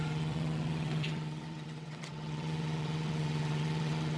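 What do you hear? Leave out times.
Hanix mini excavator's engine running steadily as the arm and bucket dig, its level dipping briefly a few times.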